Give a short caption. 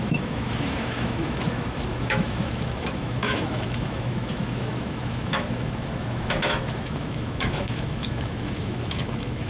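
Sorghum hotteok frying in shallow oil on a griddle, with a steady sizzle.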